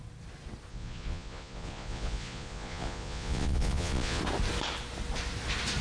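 Handling noise at a pulpit microphone: a low rumble of rustling and bumping that grows louder about three seconds in, with a few sharp clicks, over a faint steady hum.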